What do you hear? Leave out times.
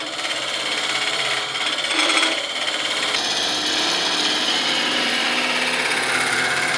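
A turning gouge scraping and cutting inside a spinning wood-and-resin vessel on a lathe, steady and continuous as the interior is hollowed out.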